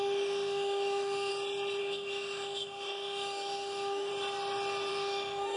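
Asia Robótica Works 1325B CNC router spindle running steadily while its bit cuts through plywood: one steady whine with overtones over the hiss of the cut. The machine's vacuum hold-down pump runs under it.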